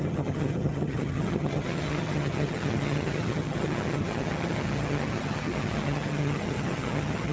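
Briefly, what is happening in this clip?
Rough sea surf breaking and washing over a rocky shore in a steady roar, with wind buffeting the microphone.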